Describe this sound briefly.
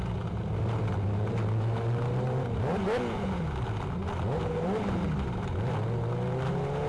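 Several micro sprint car engines running close by, steady with throttle blips. Now and then a car revs or passes, its pitch sweeping up and down.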